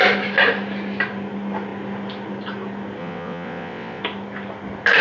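Handling knocks from a plastic blender jug and a metal spoon while drinking from the jug: a few sharp knocks and clicks, the loudest near the end, over a low steady hum.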